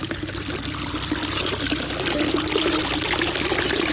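Water running through a gap in a mud paddy-field bund, pouring and splashing as a small cascade into the flooded field below. It gets a little louder about halfway through.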